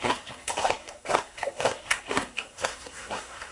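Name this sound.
chewing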